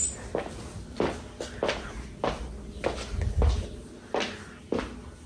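Soft footsteps of someone walking in sock-like Yeezy Pods on a laminate floor, a little under two steps a second.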